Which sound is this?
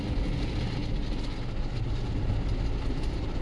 Sound effects > Other
The sound of an automatic car wash from inside the car recorded on my phone microphone the OnePlus 12R
automatic-car-wash, car